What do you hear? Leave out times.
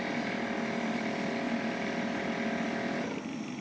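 A metal-casting furnace with its burner and blower running steadily.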